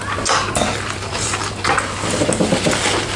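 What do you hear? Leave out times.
Two people eating at a table: chewing and mouth sounds with a few sharp clicks.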